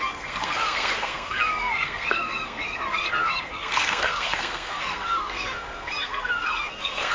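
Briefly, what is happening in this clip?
A flock of birds calling, a dense chorus of short overlapping squawks and chirps.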